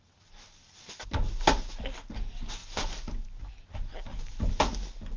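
Irregular knocks, thumps and rustling of cloth being handled on a wooden porch, starting about half a second in, over a low rumble of the camera being moved.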